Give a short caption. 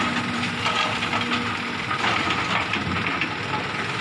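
Hitachi excavator's diesel engine running steadily as it loads a dump truck.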